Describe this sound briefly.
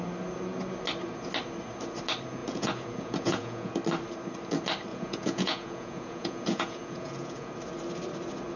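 Kitchen knife chopping an onion on a wooden cutting board.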